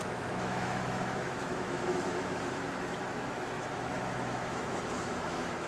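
Car driving on a city street, heard from inside the cabin: a steady engine hum and road noise, with a few short clicks right at the start.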